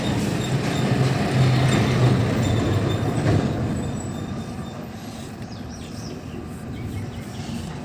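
A passing heavy vehicle rumbling, swelling to its loudest about one and a half to three and a half seconds in and then fading away.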